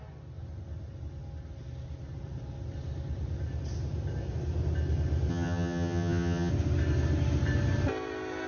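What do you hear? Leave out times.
Union Pacific freight train's diesel locomotives approaching and passing, engines rumbling louder as they near.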